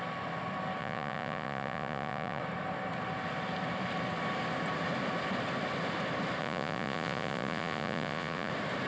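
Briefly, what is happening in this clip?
John Deere S780 combine harvesting corn: its diesel engine and threshing machinery running steadily, with a faint steady whine over the noise.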